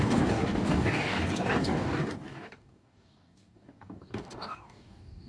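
Box truck's rear roll-up door being pushed up, a loud rattling slide of nearly three seconds, followed by a few quieter clicks and knocks as a door behind it is unlatched and opened.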